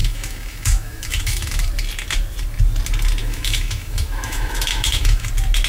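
Small plastic clicks and scratches of a Playmates action figure being handled, its head piece and joints worked with the fingers, with one sharper click about half a second in.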